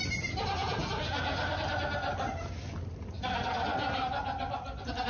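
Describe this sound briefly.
Young goat kids bleating, several long wavering calls overlapping one another.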